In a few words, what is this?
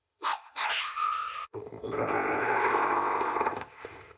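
dog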